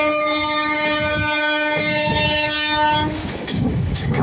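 A train horn holds one long, steady blast that cuts off a little over three seconds in, and a second blast starts right at the end. Under it the coach's wheels clatter over the rail joints, heard from inside a moving passenger coach.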